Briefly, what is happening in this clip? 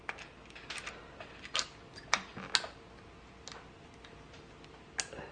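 Irregular small sharp clicks and ticks of circlip pliers and metal parts being handled on a motorcycle rear brake master cylinder as its circlip is worked.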